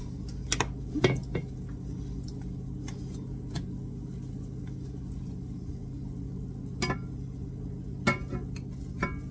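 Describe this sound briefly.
Metal spoon and spatula clinking against the batter bowl and the nonstick frying pan: a scattering of sharp, separate clinks and taps, over a steady low hum.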